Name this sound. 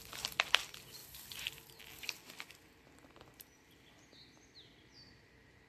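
footsteps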